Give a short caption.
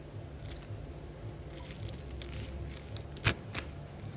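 Young tarap fruit being torn apart by hand on a wooden board: soft tearing and crinkling of the fibrous flesh with a few sharp snaps.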